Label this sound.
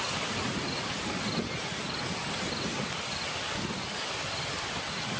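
ambient noise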